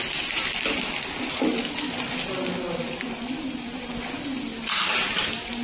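Chicken-potato cutlets sizzling as they fry in hot oil in a pan, with light clicks of a wire skimmer lifting the cooked ones out. There is a sharp knock about four and a half seconds in.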